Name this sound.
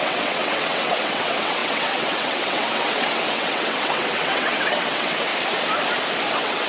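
floodwater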